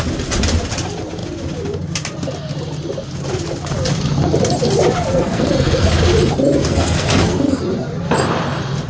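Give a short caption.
A loft full of satinette fancy pigeons cooing continuously, many birds at once.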